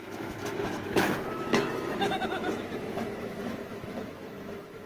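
Pedal-powered rail cart rolling past on its steel wheels along the track, a rumbling rolling noise with two sharp clacks a little after a second in. A short pitched call, voice-like, comes about two seconds in.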